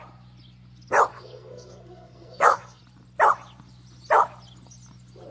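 Australian cattle dog barking five short, sharp single barks at uneven intervals, demand barking at a horse eating from its feed bucket because the dog wants the feed.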